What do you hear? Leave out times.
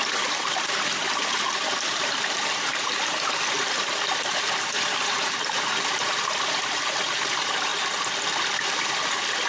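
Shallow stream water running over rocks: a soft, even rush with a few faint sharp clicks.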